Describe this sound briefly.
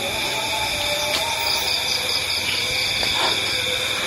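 Night insect chorus: crickets and other insects trilling steadily at several high pitches, one of them in rapid repeated chirps, with a few faint clicks.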